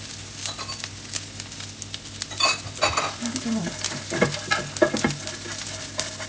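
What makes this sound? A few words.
frying food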